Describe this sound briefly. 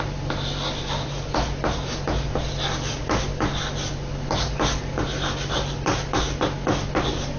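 Chalk writing on a chalkboard: a quick run of short taps and scratches as words are written out, over a steady low hum.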